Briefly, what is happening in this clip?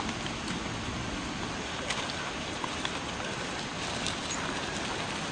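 Mountain bikes riding past on a dirt trail: scattered short clicks and rattles of chains and frames over a steady hiss.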